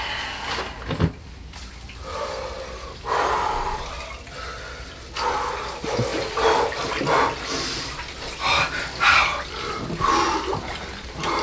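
Ice water sloshing and splashing in an inflatable ice-bath tub as a man climbs in and sinks into it up to his chest.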